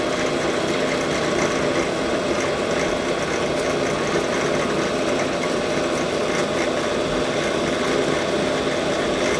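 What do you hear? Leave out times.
Drill press running steadily, its motor giving an even hum that does not change.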